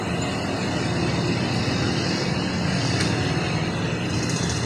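Steady mechanical drone with a low hum and a hiss above it, holding at an even level.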